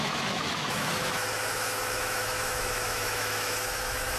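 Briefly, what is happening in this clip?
Crawler bulldozer's diesel engine working steadily, with dense track and dirt noise.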